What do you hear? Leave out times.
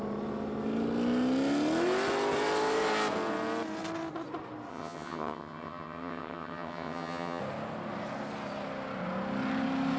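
Several drift cars sliding in tandem, their engines revving hard with the pitch rising and falling again and again as they go, mixed with tyre squeal.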